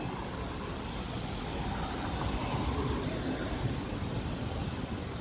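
Steady street traffic noise, a continuous rumble of cars on the road.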